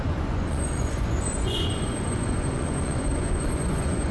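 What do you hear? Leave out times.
Steady noise of heavy road traffic.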